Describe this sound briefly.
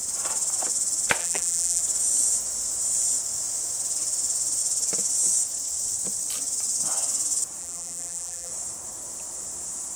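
A steady, high-pitched insect chorus of cicadas or crickets fills the background.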